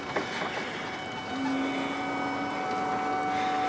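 Forklift's electric motor running with a steady hum and whine, a lower steady tone joining about one and a half seconds in.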